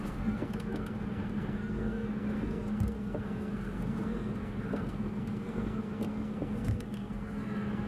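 Vehicle engine and road noise heard from inside the cabin while driving: a steady hum with a few short knocks and rattles from bumps in the road.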